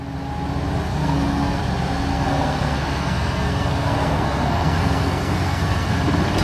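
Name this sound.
excavator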